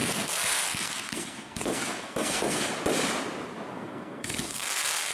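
Consumer fireworks going off: a dense hissing crackle that starts abruptly, studded with many sharp pops, and surges again about four and a half seconds in.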